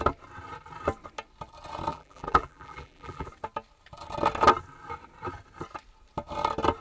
walk through the village with binaural microphones, from time to time manipulating objects. recorded together with Ginte Zulyte. Elke wearing in ear microphones, Ginte listening through headphones.
Portugal